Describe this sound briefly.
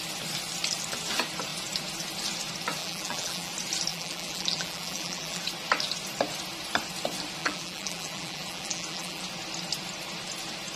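Sliced chorizo de Bilbao sizzling in hot oil in a pan while a spatula stirs and turns it, with scattered clicks and pops.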